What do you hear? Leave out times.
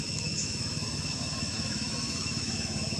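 Outdoor ambience.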